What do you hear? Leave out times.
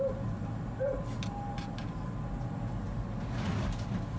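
A dog whimpering in short, high whines, several in a row, some coming in quick runs.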